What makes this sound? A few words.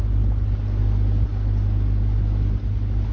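boat engine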